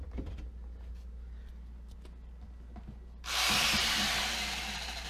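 Corded power saw switched on briefly about three and a half seconds in, starting suddenly and fading away over about two seconds. It is being run from a newly wired outlet to show that the outlet is live.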